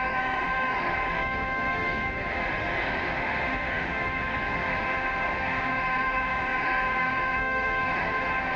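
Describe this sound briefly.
HobbyKing Bixler RC plane's electric motor and pusher propeller running at a steady pitch, a constant whine, with heavy wind rush over the nose-mounted camera's microphone.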